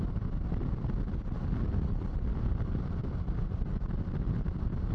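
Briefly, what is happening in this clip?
Kawasaki Versys 650's parallel-twin engine at a steady cruise, mixed with wind and road noise from the moving bike.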